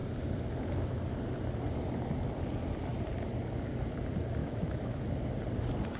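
Heavy rain falling on the lake and boat, with wind buffeting the microphone: a steady hiss over a low rumble.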